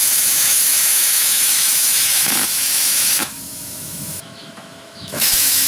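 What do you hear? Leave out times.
Parkside Performance PPSK 40 A2 plasma cutter slicing steel at 35 amps, its arc and air jet making a loud steady hiss.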